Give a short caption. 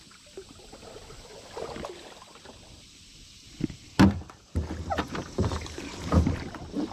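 Canoe being paddled: the paddle dips and swishes through the water, with irregular hollow knocks against the hull.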